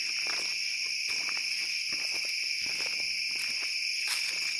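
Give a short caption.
Steady chorus of night insects, with two high, even drones. Footsteps crunch through leaf litter and brush.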